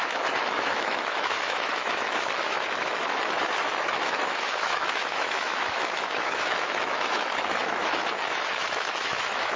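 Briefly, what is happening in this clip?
Steady, dense rushing hiss of wind and propeller noise on the onboard camera's microphone of an FPV model plane in flight, with brief changes in tone a few times.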